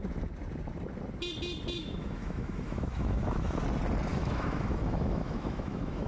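Road traffic under the bridge with a steady low rumble. A vehicle horn gives three quick short toots about a second in, and a vehicle passes louder from about three seconds in.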